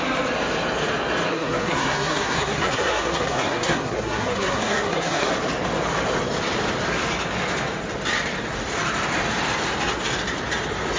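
Freight train cars rolling past on the track, a steady loud rumble mixed with heavy wind noise on the microphone. The sound cuts off suddenly near the end.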